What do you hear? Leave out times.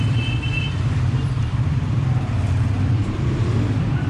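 Busy street traffic: a steady low engine rumble from nearby road vehicles.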